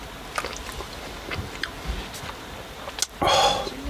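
A man sipping hot coffee from an insulated bottle: a few faint slurps and swallowing clicks, then a sharp click and a short breathy sound near the end.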